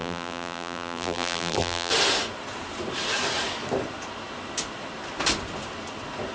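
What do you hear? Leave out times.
A sliding window being opened amid handling noises: scattered clicks and knocks.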